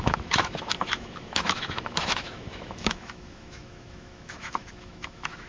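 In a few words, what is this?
payphone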